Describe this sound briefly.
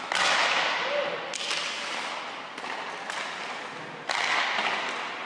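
Sharp hockey impacts on an indoor ice rink, four of them.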